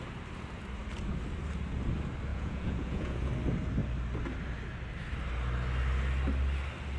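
Motor vehicle engine running low and steady, swelling a little about five and a half seconds in, with a few light knocks over it.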